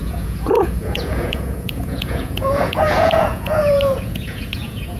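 A rooster crows once, a call of about a second and a half starting about two and a half seconds in and ending on a falling note. A brief loud sound comes just before it, near the start, and sharp ticks repeat irregularly through the middle.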